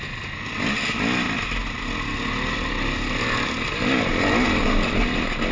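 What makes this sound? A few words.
dirt bike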